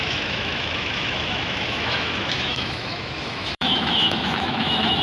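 Steady city traffic noise, a dense hiss and rumble. It cuts off abruptly about four seconds in and gives way to a different outdoor background with faint, short, high-pitched squeaks.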